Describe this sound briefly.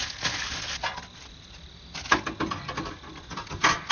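Bubble wrap crinkling and rustling as a toaster-oven plate is unwrapped and handled, with scattered sharp clicks and knocks in two long stretches of handling.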